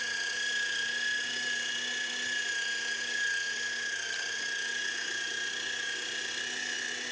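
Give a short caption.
Electric meat grinder's motor running with a steady, loud whine as vegetables are pushed down its feed tube and minced.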